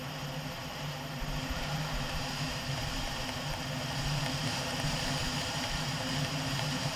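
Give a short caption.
Scooter engine running steadily while riding along.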